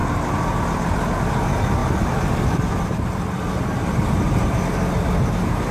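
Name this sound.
truck engine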